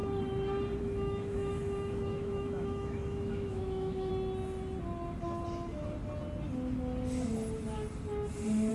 Leikkikenttä Brahe, Porvoonkatu, Helsinki, Suomi - playground saxophone
Saxophone player at the children´s playground.
Helsingfors, Finland, 21 June 2015